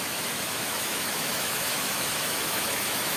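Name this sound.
rushing water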